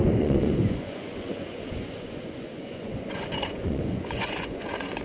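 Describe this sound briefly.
Manual chain hoist being hauled by hand: the steel chain rattles and clicks through the hoist in a run of irregular clicks and scrapes, raising the rotary screw trap's cone.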